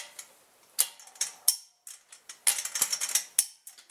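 Click-type torque wrench on a car's lug nuts: a few sharp clicks, then a quick run of ratcheting clicks about three seconds in. The wrench clicking is its break-over at 90 foot-pounds, the sign that the nut is tight enough.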